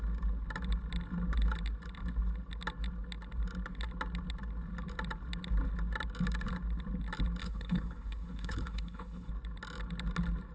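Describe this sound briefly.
Mountain bike riding a rough dirt trail, heard through a handlebar-mounted action camera: a steady wind rumble with constant rattling and clicking from the bike and camera mount.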